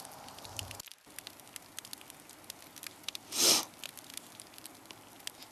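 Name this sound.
campfire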